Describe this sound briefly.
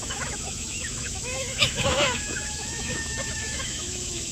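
A large mixed flock of chickens clucking and calling while they feed, many short overlapping calls. A few sharp clicks stand out, and a steady low hum runs underneath.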